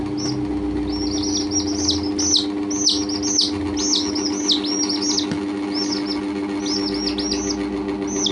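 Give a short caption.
Domestic chicks peeping continuously.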